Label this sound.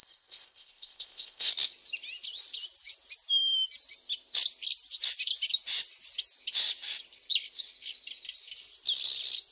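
insect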